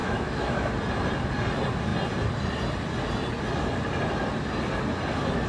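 Freight train of enclosed double-deck car-carrier wagons passing at steady speed: a continuous rumble and rattle of wagon wheels on the rails.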